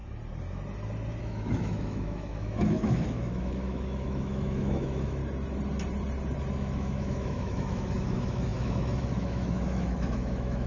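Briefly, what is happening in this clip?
Diesel engines of a JCB backhoe loader and an Eicher tractor working hard under load to push and pull a mud-stuck trolley free.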